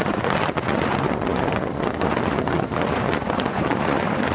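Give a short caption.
Loud, steady rush of wind on the microphone from a moving vehicle, mixed with road noise.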